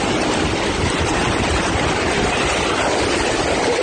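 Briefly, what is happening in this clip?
Shallow surf washing in and foaming around a wading dog's legs at the water's edge: a steady hiss of breaking water with wind on the microphone.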